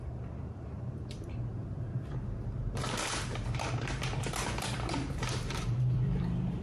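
Plastic candy wrapper being handled and crinkled: a quick run of sharp crackles lasting about three seconds, starting near the middle, over a faint low hum.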